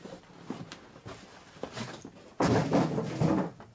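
Cardboard box and paper wrapping handled as a heavy wrapped amplifier is lifted out and set on a wooden table: light clicks and rustles, then about two and a half seconds in, a sudden loud rush of rustling and scraping that lasts about a second.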